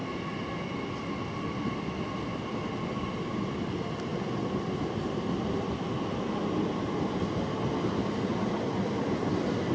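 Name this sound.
electric train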